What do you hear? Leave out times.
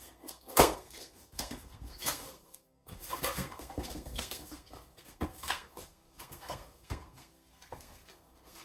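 Scissors cutting through the corrugated cardboard of a TV carton: a series of irregular snips, scrapes and cardboard crunches.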